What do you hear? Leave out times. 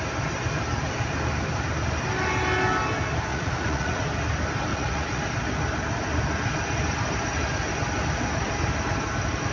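GEU-40 diesel-electric locomotive running as it hauls a passenger train slowly out of the station, a steady engine rumble with rail noise.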